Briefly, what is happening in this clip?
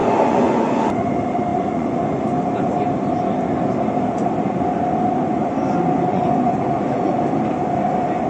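Dubai Metro train running, heard from inside the carriage: a steady rumble and hiss with a few faint steady whines.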